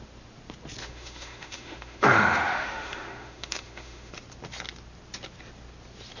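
Light clicks and scrapes of cardboard trading cards being handled and shuffled by hand, with one short falling vocal sound, like a sigh, about two seconds in, the loudest thing.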